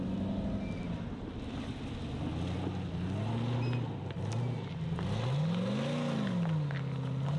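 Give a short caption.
Formula offroad buggy's engine revving hard up and down over and over as the paddle-tyred car claws up a steep dirt hill.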